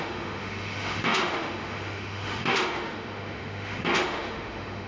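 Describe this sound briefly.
Diesel impact pile hammer driving a steel pile.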